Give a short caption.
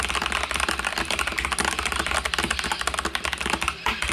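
Fast, continuous typing on a TM680 65% mechanical keyboard with stock, unmodified ART BOX Red switches and ePBT keycaps, on a desk mat.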